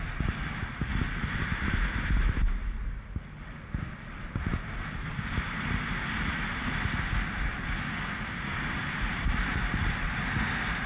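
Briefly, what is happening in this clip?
Skis sliding and scraping over packed snow, with wind buffeting the moving camera's microphone.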